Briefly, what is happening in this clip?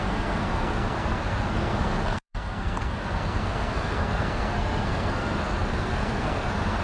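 1950 DeSoto's flathead straight-six running while the car drives along, with steady road and wind noise in the cabin.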